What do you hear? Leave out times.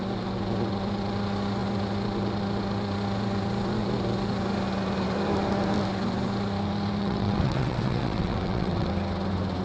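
Blade 350 QX quadcopter's electric motors and propellers buzzing, heard up close from on board the craft.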